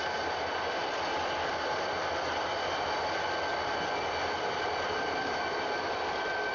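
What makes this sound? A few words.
freight train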